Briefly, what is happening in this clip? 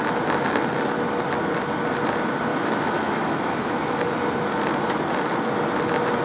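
Cabin noise of a Boeing 757-300 on final approach to landing, heard beside the wing-mounted engine: a steady rush of airflow and engine noise with a steady hum held at one pitch.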